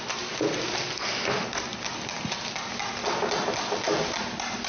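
Quick, irregular tapping and clicking as a needle pricker is pressed into fresh Salsiz sausages on a cutting board, pricking the casings.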